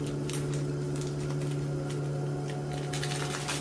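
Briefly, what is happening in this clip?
Water heating in a stainless steel saucepan on a gas hob, ticking and crackling with irregular rapid clicks as bubbles form and collapse just before the boil.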